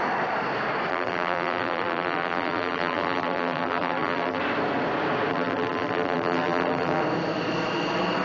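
Loud, steady jet noise from a formation of Mitsubishi F-2 fighters passing overhead, each powered by a single turbofan engine.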